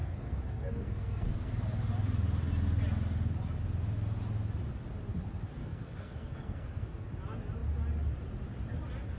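Street traffic rumbling steadily, swelling as a vehicle passes between about one and four seconds in, with people's voices nearby.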